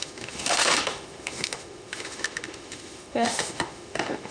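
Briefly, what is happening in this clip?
Hard plastic parts of a Dyson Cinetic DC78 canister vacuum being handled and fitted together: scattered knocks and clatter.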